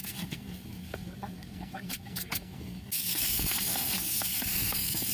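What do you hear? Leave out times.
Pneumatic upholstery staple guns firing in quick sharp clicks as leatherette is stapled onto office chair frames.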